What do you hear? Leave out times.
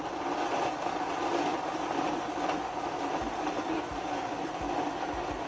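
Countertop electric blender running steadily, blending a red fruit smoothie in its jar.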